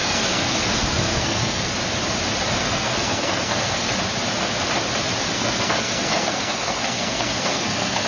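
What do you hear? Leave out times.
Heavy rain mixed with hail falling in a downpour, a steady even hiss.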